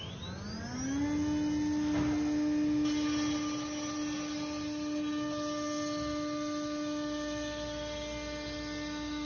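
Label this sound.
router spindle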